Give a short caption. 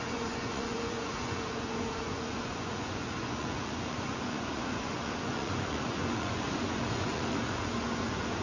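Shinkansen bullet train at the station platform.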